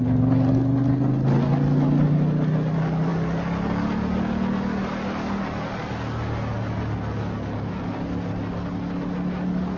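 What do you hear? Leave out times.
Ducati XDiavel S's 1262 cc L-twin engine running as the bike rides along.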